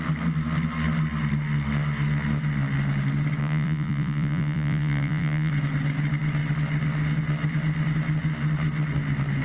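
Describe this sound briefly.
The electric motors and propellers of a tricopter, heard from a camera mounted on it, give a steady buzzing hum. Its pitch shifts a little a few times as the throttle changes.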